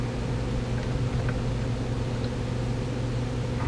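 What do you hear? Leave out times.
Steady low hum from a Fender Vibro Champ tube amplifier running on the test bench with a test signal fed in. It holds one low pitch with a few overtones above it and does not change.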